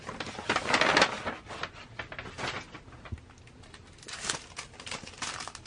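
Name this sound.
paper packaging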